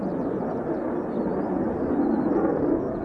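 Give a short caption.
Jet noise from an F-4EJ Kai Phantom II's twin J79 turbojets in flight: a steady rumbling roar that swells and eases slightly. Small birds chirp faintly above it.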